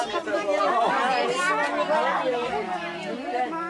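Several people talking at once: overlapping indistinct conversation and chatter in a room full of guests.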